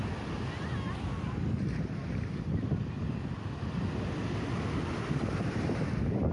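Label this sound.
ocean waves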